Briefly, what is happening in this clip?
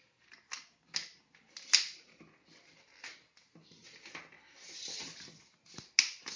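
Irregular clicks, taps and rustles of plastic hose fittings and flexible tubing being handled and pushed together on a tabletop.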